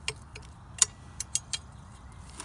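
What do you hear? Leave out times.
Hand wrench clicking and clinking against the bolts of a Flint & Walling CJ101 pump as they are tightened down: more than a dozen sharp metal clicks at irregular intervals.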